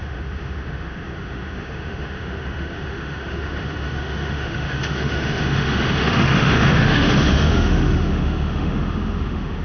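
Road traffic: a steady low engine rumble, with a vehicle passing close by that swells to its loudest about seven seconds in and then fades.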